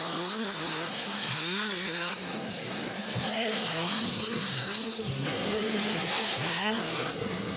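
Several 85cc two-stroke motocross bikes racing on a dirt track, their engines revving up and down at different pitches that overlap.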